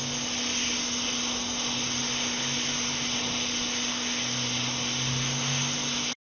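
Hot air rework station blowing a steady hiss of hot air, with a low hum beneath, as it heats the solder of a replacement charging port on a circuit board; it cuts off suddenly near the end.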